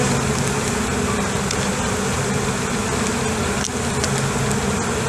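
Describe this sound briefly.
Honeybees buzzing steadily around an open hive, with a few brief sharp clicks.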